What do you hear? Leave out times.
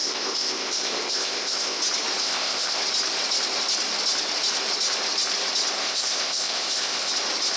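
W&D high-speed envelope making machine running steadily.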